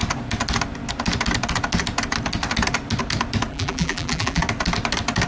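Computer keyboard typing: a fast, uneven run of key clicks, about eight a second, stopping abruptly near the end.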